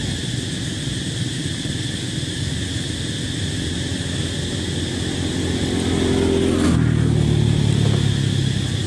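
A motor vehicle passes close by: its engine grows louder over a few seconds, peaks about six and a half seconds in with a drop in pitch as it goes past, then fades. A steady high-pitched drone sits underneath throughout.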